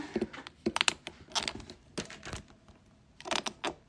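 Scattered sharp clicks and knocks, about a dozen in the few seconds, as small objects are picked up and set down on a cluttered work table.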